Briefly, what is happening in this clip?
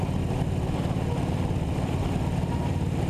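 Cruiser motorcycle engine running steadily while riding along a road, with road and wind noise over it.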